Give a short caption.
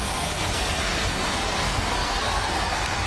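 Suburban electric multiple unit passing at speed close by.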